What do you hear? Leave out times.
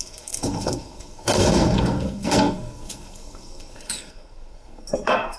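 Metal rifle parts and a stainless-steel tray being handled: a few scattered clinks and knocks.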